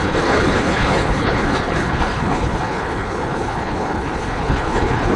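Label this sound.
RC plane motor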